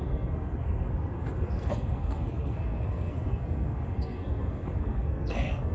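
Steady low outdoor background rumble, with a faint click about two seconds in.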